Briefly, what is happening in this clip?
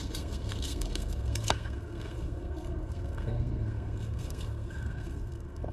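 Kitchen knife slicing a fillet off a barracuda.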